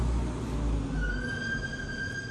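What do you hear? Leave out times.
Stray cats meowing.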